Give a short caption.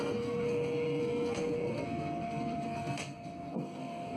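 Alstom Aptis battery-electric bus on the move, heard from the cab.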